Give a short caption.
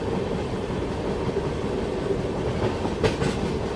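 Passenger express train running at speed, heard from an open coach doorway: a steady, loud rumble of wheels on the track.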